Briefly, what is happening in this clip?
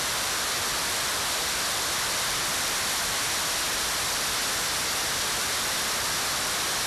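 Loud, steady hissing rush from a Scorpion electric ducted-fan RC jet in flight, heard from a camera on its nose: fan noise and wind over the microphone, with a faint steady high whine.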